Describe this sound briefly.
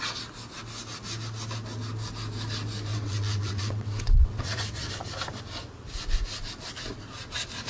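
Paper towel rubbed over the gloss-coated plastic of a scale model aircraft, wiping off dried panel-line wash in repeated strokes.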